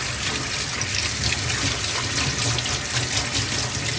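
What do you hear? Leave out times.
Kitchen tap running steadily while hands are rubbed and rinsed under the stream, rinsing off soap lather. Water splashes onto the hands and into a stainless steel sink.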